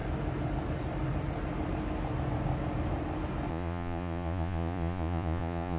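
Steady low machinery hum with a layer of hiss over it: the running background of a ship's bridge, engine vibration and ventilation, with a few low tones held steady.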